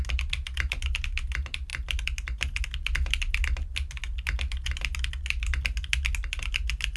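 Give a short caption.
Fast, continuous typing on a QK60 custom mechanical keyboard with lubed Strawberry Milk tactile switches, an aluminium plate, a non-flex-cut PCB and no foam, the keys clacking in a dense rapid stream.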